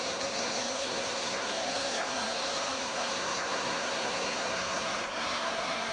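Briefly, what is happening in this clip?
Heavy pile-driving machinery running steadily: an even mechanical drone with a constant whine over it, with no hammer blows.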